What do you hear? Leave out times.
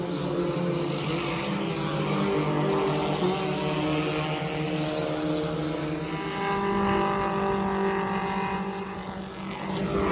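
Pure stock race car engines running at speed on the track, one car at a time, the sound swelling and falling in pitch as each car passes.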